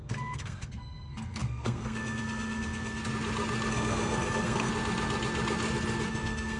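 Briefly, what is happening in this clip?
Bank cash-deposit machine taking in and processing banknotes. A few clicks and clunks come first.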